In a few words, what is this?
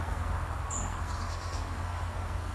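birds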